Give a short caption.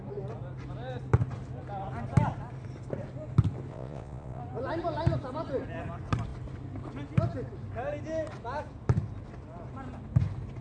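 A volleyball being struck by hand during rallies.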